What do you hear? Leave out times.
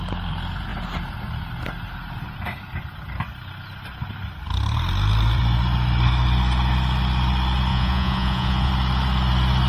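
Kubota M6040 SU tractor's four-cylinder diesel engine working under load as its front blade pushes soil.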